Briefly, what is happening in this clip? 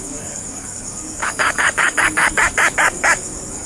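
Parrot chick calling.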